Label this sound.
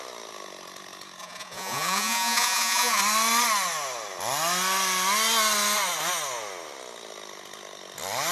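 chainsaw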